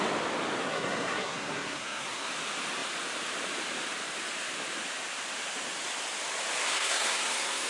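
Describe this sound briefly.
Ocean surf breaking and washing up on a sandy beach.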